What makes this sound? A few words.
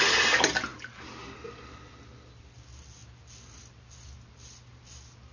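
safety razor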